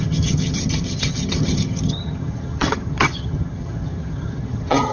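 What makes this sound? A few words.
kitchenware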